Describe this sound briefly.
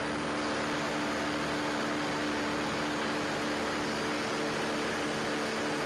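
Perkins generator-set engine of about 1 megawatt running steadily under load at about a quarter of its rating, a loud constant drone with a low steady hum.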